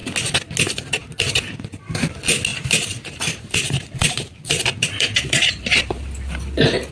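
Kitchen knife slicing fresh green chillies on a chopping board: a quick, irregular series of sharp chops, two or three a second.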